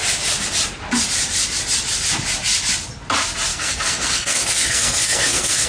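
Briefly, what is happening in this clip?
Stiff hand scrub brush scrubbing a wet wooden tabletop.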